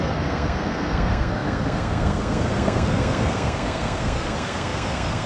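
Steady rushing noise of wind buffeting the microphone, mixed with the wash of surf on a sandy beach.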